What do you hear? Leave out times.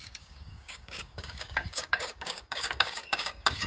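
Steel pointing trowel scraping and smoothing flexible pointing compound along the edges of roof ridge capping, in quick repeated strokes.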